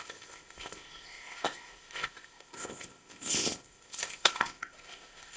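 Firebricks being pulled out of the bricked-up door of a salt-glaze kiln as it is opened after firing: a series of irregular clinks and scrapes of brick against brick, about a second apart, the loudest and longest a little past halfway.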